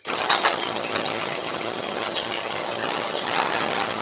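A sectional garage door being pushed up by hand: a steady rolling rattle with scattered clicks from the door's rollers and hinges, starting suddenly about a quarter second in.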